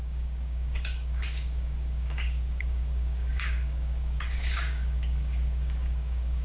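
About half a dozen scattered, faint clicks from a computer keyboard and mouse being worked, over a steady low hum.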